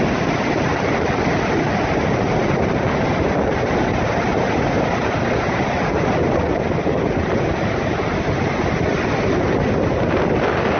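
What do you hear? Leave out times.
Ocean surf breaking and washing ashore in a steady, continuous rush, with wind buffeting the microphone.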